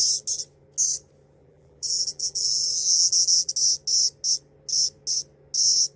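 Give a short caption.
Male hairy cicada (Platypleura kaempferi) buzzing loudly in high-pitched, stuttering bursts while being handled.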